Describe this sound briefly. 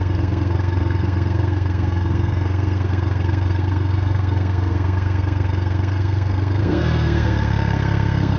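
Big-bore four-stroke dirt bike engine running after start-up: a steady idle.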